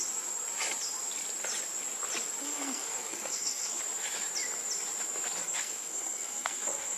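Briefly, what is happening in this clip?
Steady high-pitched drone of insects calling in forest, with many short chirps and a few faint clicks scattered through it.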